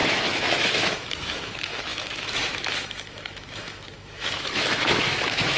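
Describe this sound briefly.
Plastic bags and packing crinkling and rustling as hands dig through a cardboard box of bagged costume jewelry and beads.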